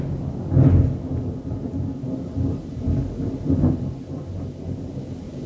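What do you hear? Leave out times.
Thunder rumbling in long, uneven rolls.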